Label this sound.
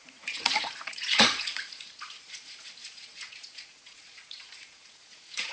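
water splashing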